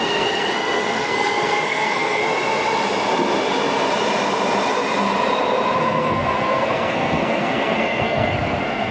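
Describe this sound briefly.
Keisei 3700 series electric train accelerating out of an underground station.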